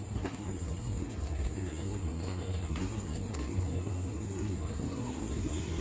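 Low, steady rumble of a diesel railcar train running at the station platform, with a thin, steady high insect trill above it.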